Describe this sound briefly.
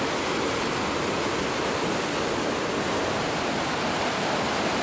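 Muddy floodwater cascading over a low drop, a steady, unbroken rush of churning water.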